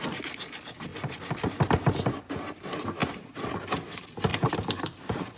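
Sandpaper rubbed by hand against the inside edges of an opening in plastic console trim, in quick, uneven back-and-forth strokes. The plastic is being scuffed so that glue will bond to it.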